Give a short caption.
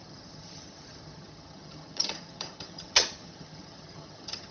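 Ratcheting screwdriver clicking in short irregular runs as it turns screws in a cassette deck's metal mechanism, with pauses between runs.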